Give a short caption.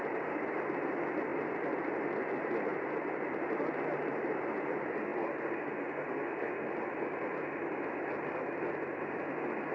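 AM radio reception with no programme audible, just a steady hiss of static.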